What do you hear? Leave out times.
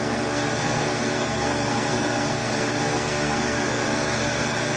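Motorboat engine running steadily at speed.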